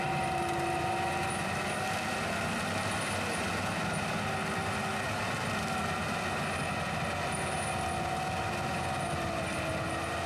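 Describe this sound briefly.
Tractor of over 150 hp pulling a FAE CH-45 strip tiller, its engine and the implement's rotor running steadily under load as it works the soil between cane rows. The pitch wavers slightly up and down.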